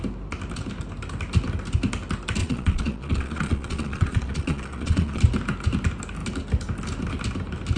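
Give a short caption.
Fast touch typing on a Royal Kludge RK71 mechanical keyboard with Outemu Red linear switches, at about 110 words per minute: a dense, continuous run of key clacks with no pauses, picked up by a phone's built-in microphone.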